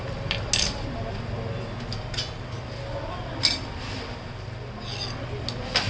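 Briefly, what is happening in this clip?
Irregular small clicks and taps of plastic and metal as a tool and hands work on the bare chassis of an HP LaserJet printer, about ten of them, over a low steady hum.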